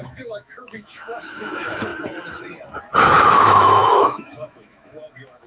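A person's loud, breathy exhale, about a second long and close to the microphone, just after the middle, among faint talk.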